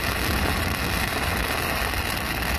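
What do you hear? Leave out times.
Self-shielded flux-cored arc welding with .068 NR-212 wire from an LN25X feeder, making a vertical-up pass on 6 mm plate. The arc runs steadily without a break.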